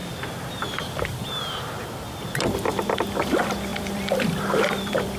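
Light handling noise in a fishing boat. After a quiet start, a sharp knock about halfway through is followed by a run of clicks and light knocks from fishing tackle and the boat, over a low steady hum.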